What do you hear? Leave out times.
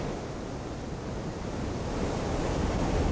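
Steady rushing noise like wind.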